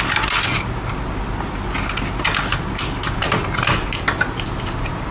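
Irregular small plastic clicks and taps as ink dampers are pulled off an Epson L1800 print head and handled in the fingers.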